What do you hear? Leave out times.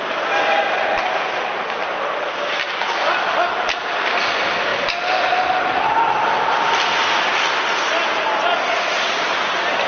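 Live ice hockey in an indoor rink: shouted calls from players and spectators ring out in the hall over a steady hiss of skates on ice.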